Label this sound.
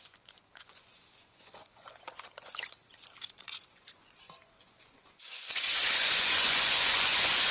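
frying fish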